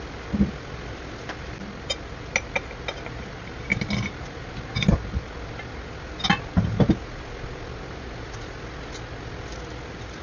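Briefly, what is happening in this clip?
Irregular metallic clinks, knocks and jangling, like metal parts and hand tools being handled, set down and knocked together during reassembly work.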